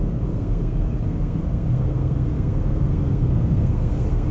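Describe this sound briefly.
Volvo XC40 B3 driving on a wet road, with the steady rumble of its 2.0-litre four-cylinder petrol engine mixed with tyre noise as it speeds up from about 50 to over 100 km/h.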